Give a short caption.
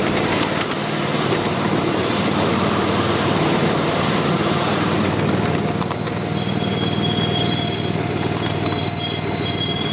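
Miniature ride-on train running along its track: a steady motor drone with the rumble of the cars on the rails.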